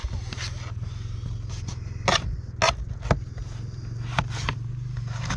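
Kitchen knife slicing raw potato on a plastic tray, the blade knocking sharply on the tray with each cut, several times at irregular spacing, over a steady low hum.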